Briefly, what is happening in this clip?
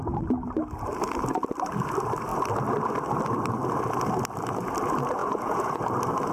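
Underwater sound on a coral reef picked up by a submerged camera: a steady, muffled water noise with scattered sharp clicks throughout.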